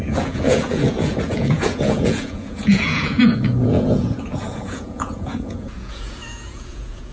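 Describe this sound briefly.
French bulldogs making low grumbling vocal sounds.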